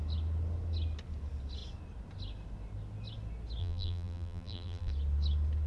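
A low, uneven rumble that swells and fades, under a bird repeating short high chirps about twice a second. A few light clicks come from the camp chair's frame as its poles are fitted together.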